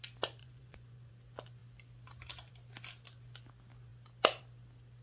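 Silicone simple dimple fidget's bubbles being pushed in, giving small irregular clicks, several times, with one louder click about four and a half seconds in.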